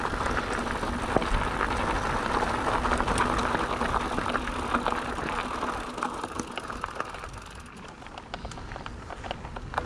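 Mountain bike rolling over a rough trail: steady tyre noise with frequent small clicks and rattles from the bike, easing off and getting quieter about seven and a half seconds in.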